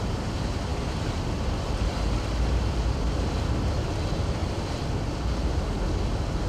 berlin, karolinenstraße: wehr - the city, the country & me: weir
the city, the country & me: march 19, 2011
Berlin, Germany, March 2011